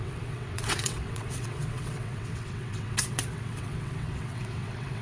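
A trading card being slid into a thin plastic card sleeve: a few short, sharp clicks and a brief plastic rustle about half a second in, over a low steady hum.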